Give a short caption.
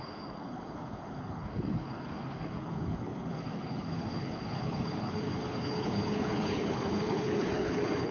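Electric train running past at close range.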